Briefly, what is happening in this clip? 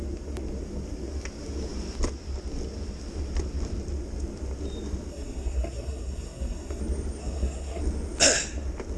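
Steady low rumble of wind buffeting a moving camera's microphone, with light road noise.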